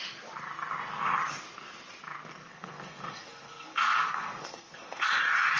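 English bulldog puppy growling and grunting in play while it wriggles on its back, in short bursts; the two loudest come in the second half, the later one lasting most of a second.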